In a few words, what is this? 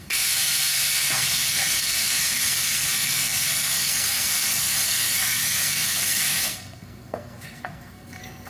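pneumatic machine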